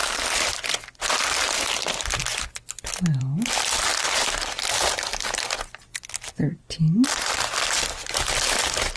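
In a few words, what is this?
candy wrapper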